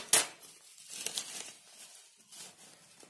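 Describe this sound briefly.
Newspaper rustling and tearing in short, irregular bursts as small pieces are torn off and pressed onto glued paper.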